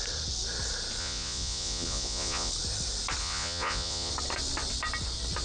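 Steady high-pitched insect chorus, with several sharp clicks and clinks as the pie iron and tongs are handled over the fire pit.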